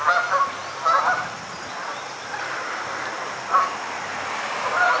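Waterfowl on the lake calling: short, nasal calls in quick clusters of two or three within the first second and a half, then single calls about two thirds of the way through and near the end.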